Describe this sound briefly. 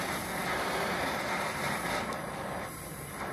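Gas welding torch flame hissing steadily while it heats an aluminium part and a filler rod is fed in, dipping briefly a few times.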